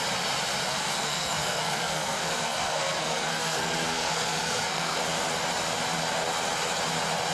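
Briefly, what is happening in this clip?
Twin Pratt & Whitney PT6A-65R turboprop engines of a Shorts SD360 running on the ground at low power with propellers turning: a steady turbine whine and propeller noise.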